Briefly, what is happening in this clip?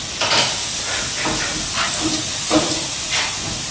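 Courgette and garlic frying in a pan on the hob: a steady sizzling hiss, with scattered clicks and taps of a utensil stirring against the pan.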